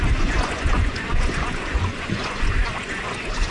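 Outdoor noise on a small fishing boat: an irregular low rumble of wind on the microphone and water around the hull, with a few dull low thumps about one and one and a half seconds in.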